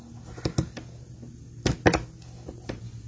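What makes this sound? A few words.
desk items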